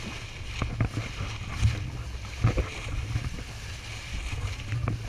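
Water rushing and splashing at the bow of a moving boat, over a low rumble, with a few brief sharp splashes or knocks.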